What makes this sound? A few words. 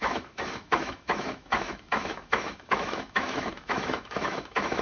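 BCD inflator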